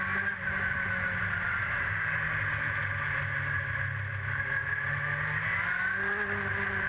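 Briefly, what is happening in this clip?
A dirt-track race car's engine, heard from inside the cockpit at racing speed. It runs loud and continuous.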